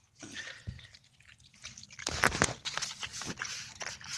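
A dog eating gravy-soaked leftovers from a metal bowl: wet smacking and chewing, with a louder burst about two seconds in.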